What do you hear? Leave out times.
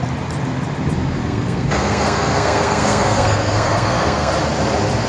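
Street traffic noise.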